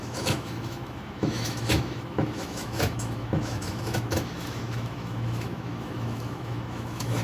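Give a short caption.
A knife blade shaving curls off a wooden stick by hand, irregular short scraping strokes, over a steady low hum.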